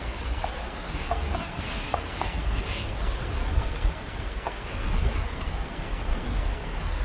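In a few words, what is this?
paper towel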